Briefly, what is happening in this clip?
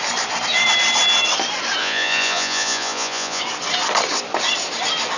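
Wax crayon scribbling on a colouring-book page: quick back-and-forth strokes rubbing across the paper.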